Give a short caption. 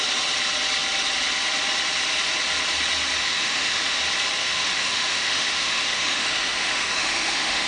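Band sawmill running steadily, its blade sawing a log of small-leaf acacia: a constant machine hum with a few held tones over the hiss of the cut.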